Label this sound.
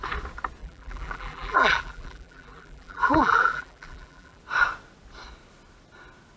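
breathing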